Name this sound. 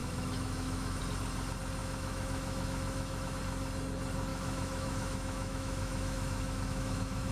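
truck engine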